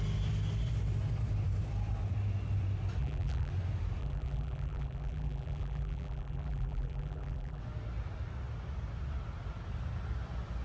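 Road traffic going by: a police motorcycle's engine passing at the start and fading, then cars moving past with a steady low rumble.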